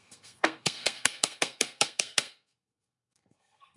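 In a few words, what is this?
mallet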